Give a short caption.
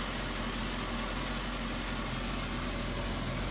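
Suzuki GSX650F's inline four-cylinder engine idling steadily.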